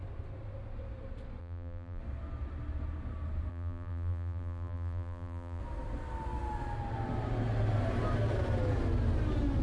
dresden, st.petersburgerstr, tram stop synagoge
tram arriving, passengers leaving, doorbell, departure
soundmap d: social ambiences/ in & outdoor topographic field recordings